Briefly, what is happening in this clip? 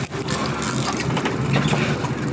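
Steady running noise of a trolling fishing boat's motor mixed with wind and water, with scattered clicks and knocks from the rods and gear.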